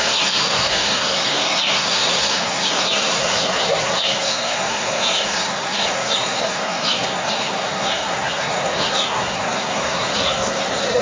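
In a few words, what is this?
birds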